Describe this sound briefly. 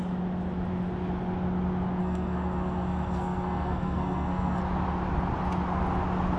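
Boat motor humming steadily at one constant pitch, with water and wind noise around it and a few faint clicks.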